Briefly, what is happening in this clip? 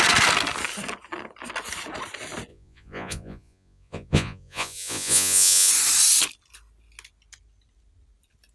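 Close handling sounds of a rubber novelty balloon.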